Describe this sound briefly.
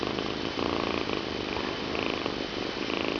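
Persian kitten purring steadily.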